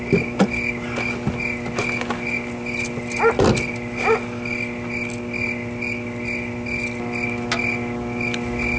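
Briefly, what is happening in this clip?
Crickets chirping steadily over a low steady hum.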